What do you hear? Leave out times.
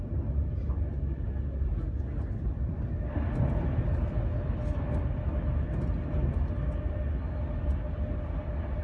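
Running noise inside a Pendolino electric tilting train's carriage on the move.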